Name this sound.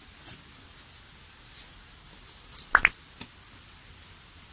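puzzle pieces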